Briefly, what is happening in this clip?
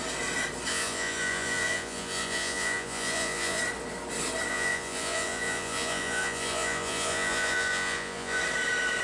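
Band saw running and cutting a curve through a thick spalted wood board: a steady whine from the machine under the continuous rasp of the blade in the wood.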